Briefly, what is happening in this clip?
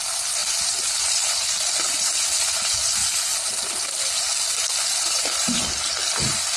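Floured crucian carp sizzling in hot oil in a cast-iron frying pan, a steady frying hiss that slowly grows louder, with a few soft knocks.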